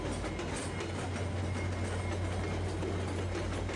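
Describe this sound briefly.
VIA Rail passenger train rolling past, its cars clicking over the rail joints and switches.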